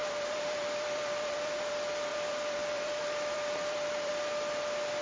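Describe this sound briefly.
A faint, steady pure tone held at one unchanging pitch, over light hiss.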